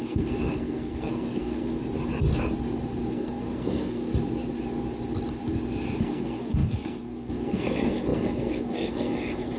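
A small metal tool scraping and prying at the retaining clip on the back of a Dom Sigma pin-tumbler lock cylinder: faint scratching and light metallic clicks, with two sharper clicks about two and six and a half seconds in.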